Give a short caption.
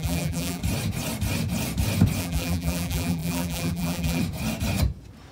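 Wet diamond sharpening stone on an Edge Pro Apex guide arm rasping back and forth across a steel chef's knife blade in rapid, even strokes, grinding metal off to thin the blade behind the edge.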